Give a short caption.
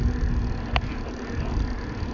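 A motor vehicle being driven: a steady engine note over road rumble, with the engine pitch stepping lower a couple of times.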